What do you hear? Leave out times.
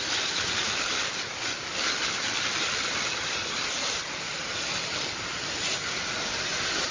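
Woodworking machinery working wood, a steady hiss of cutting noise.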